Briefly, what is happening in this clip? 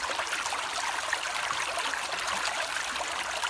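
Shallow river water running steadily through a small gold-prospecting sluice box and over the stones around it, a constant rush and trickle.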